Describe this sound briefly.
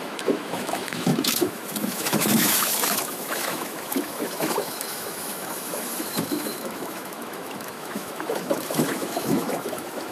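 Water splashing and lapping at the side of a drifting boat while a hooked brown trout is played alongside.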